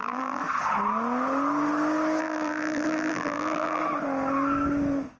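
Infiniti G35 sedan's VQ35DE V6 revving hard while its tyres squeal. The engine note dips twice in the first second, climbs and then holds, and the sound cuts off suddenly near the end.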